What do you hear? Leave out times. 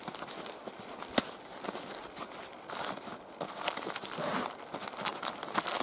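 Leather tinder pouch being handled and opened.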